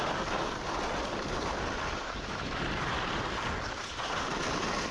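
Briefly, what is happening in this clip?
Skis scraping and carving on packed snow during a fast downhill run, swelling and fading with each turn, under heavy wind noise on the microphone.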